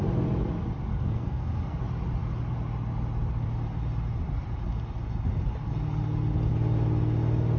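Exhaust of a Porsche Panamera 4S's 4.8-litre V8 with the mufflers deleted, heard from inside the cabin while cruising at highway speed. A steady exhaust drone fades about half a second in, leaving mostly road rumble, and the drone returns about five and a half seconds in.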